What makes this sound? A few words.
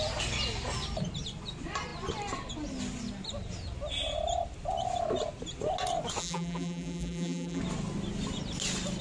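chicken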